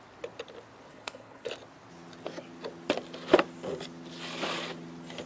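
Scattered clicks and taps of pliers working a soft copper wire through small drilled holes in a plastic bucket lid. A steady low hum comes in about two seconds in, and a short hiss sounds just past the middle.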